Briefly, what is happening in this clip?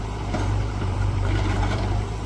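JCB backhoe loader's diesel engine running steadily, with scattered knocks and crashes of brick and concrete several times as its backhoe bucket breaks down the top of a house wall.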